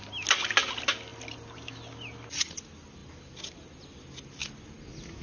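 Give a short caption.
Water splashing in a steel basin as vegetables and herbs are tipped in from a plastic colander and rinsed by hand.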